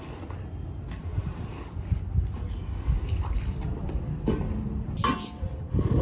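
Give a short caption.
Rubber floor squeegee pushed over a soaked shag rug, wet scraping and squishing as soapy water is driven off the pile.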